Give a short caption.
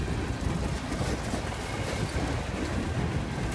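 BNSF mixed freight train's boxcars, covered hoppers and tank cars rolling steadily past, with a low rumble and clatter of steel wheels on the rails.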